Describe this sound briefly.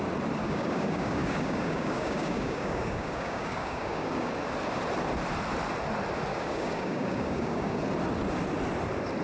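River whitewater rushing and splashing around a kayak running a rapid, steady throughout, with wind buffeting the microphone.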